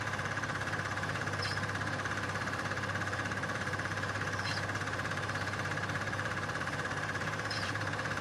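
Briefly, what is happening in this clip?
Steady mechanical running noise that never changes speed.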